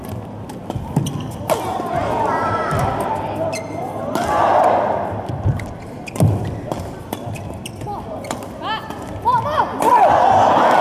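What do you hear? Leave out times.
Badminton rally: sharp racket strikes on a shuttlecock at irregular intervals, heard in a large hall.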